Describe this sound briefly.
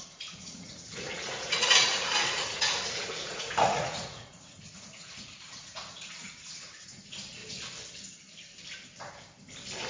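Dishes being washed by hand at a kitchen sink: tap water running in spells, with clinks of plates and bowls being rinsed and set down.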